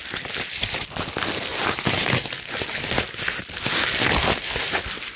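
Packaging crinkling and rustling as a package is handled and opened by hand, in irregular crackles with louder bursts about one and a half and three and a half seconds in.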